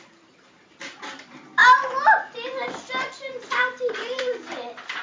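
A young girl's high-pitched, excited voice starts about one and a half seconds in and carries on for about three seconds, without clear words. Light rustling and clatter of cardboard boxes and gift wrap run underneath.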